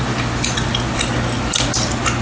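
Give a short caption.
Close-up gum chewing.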